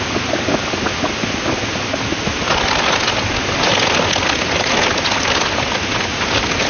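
Thin plastic bag liner crinkling and rustling as it is handled and smoothed into a basin, getting busier and louder about two and a half seconds in and easing off near the end.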